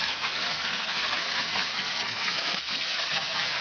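Creek water running and splashing steadily at a small water wheel, a continuous even rush.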